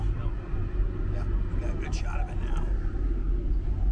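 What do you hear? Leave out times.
Wind buffeting the microphone and road noise from a moving car: a loud, steady low rumble.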